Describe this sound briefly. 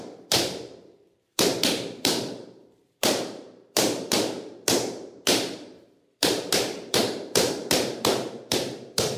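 Latex party balloons bursting one after another as they are stabbed with a sword.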